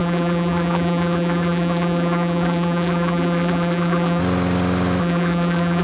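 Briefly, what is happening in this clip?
Briggs & Stratton Quantum single-cylinder engine on a Toro Recycler walk-behind mower running at a steady speed.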